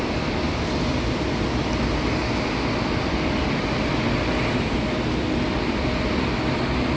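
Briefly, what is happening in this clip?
Diesel coaches running and manoeuvring in and out of bus terminal bays, under a steady hiss of rain, with a low engine rumble that swells at times.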